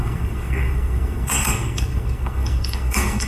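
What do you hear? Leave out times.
A few light, separate clicks and taps.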